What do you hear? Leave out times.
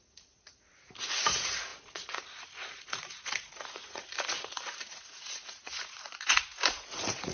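Plastic packaging wrap being crinkled and torn open by hand.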